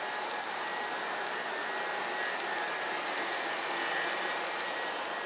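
Kintetsu 2800/2430 series electric train pulling out past the platform: a steady running noise of motors and wheels with a faint high whine, a little louder in the middle.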